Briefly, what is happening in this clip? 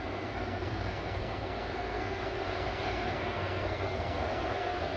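Airbus A330-743L Beluga XL's twin Rolls-Royce Trent 700 turbofans running at taxi power, a steady whine over rushing noise that swells and eases a few times as the aircraft rolls past and turns away.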